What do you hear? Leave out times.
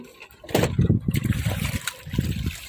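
Shallow water trickling and splashing.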